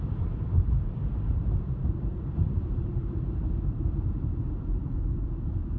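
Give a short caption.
A moving car heard from inside its cabin: a steady low rumble of road and engine noise.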